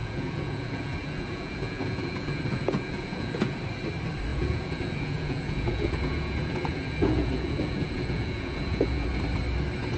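Automatic laundry soap machine running steadily with a thin high whine, and a few sharp mechanical clicks at uneven intervals as its dies and pushers work.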